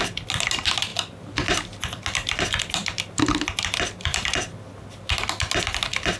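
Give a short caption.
Typing on a custom 96-key mechanical keyboard with lubed Gateron Ink V2 Black linear switches, an aluminium plate and PBT keycaps: quick runs of keystroke clacks broken by brief pauses.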